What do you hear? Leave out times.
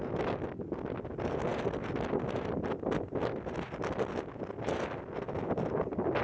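Wind buffeting the microphone in gusts.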